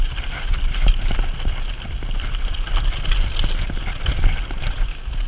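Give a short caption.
Mountain bike rolling over a loose, rocky trail: tyres crunching on stones and gravel, with the bike rattling and clicking over bumps throughout. Wind buffets the microphone with a steady low rumble.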